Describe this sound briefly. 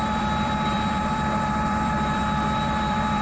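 A steady hum with a few constant whining tones above it, unchanging throughout.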